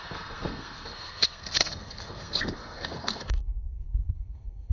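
Handling noise on the camera as it is moved and set up: rustling with several sharp clicks and knocks, then about three and a half seconds in the sound turns suddenly muffled, leaving only a low rumble.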